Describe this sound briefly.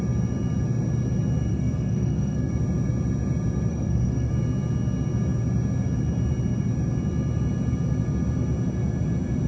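Embraer E135's Rolls-Royce AE 3007 turbofan running during the climb, heard from inside the cabin beside the rear-mounted engine.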